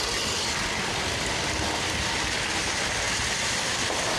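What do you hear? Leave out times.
Model electric train running steadily on three-rail track, heard close up from a camera riding on the train.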